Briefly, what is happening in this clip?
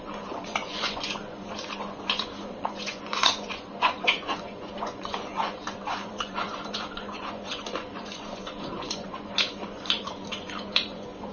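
Close-up eating sounds of two people eating rice and curry by hand: wet chewing, lip smacks and fingers squishing rice, many short irregular clicks all through.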